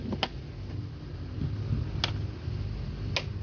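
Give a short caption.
Hands handling the plastic air filter housing on top of a Toyota Avanza's engine: rustling and knocks.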